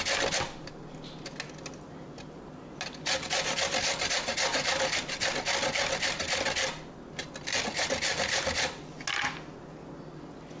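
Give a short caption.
A carrot being grated on a stainless-steel box grater.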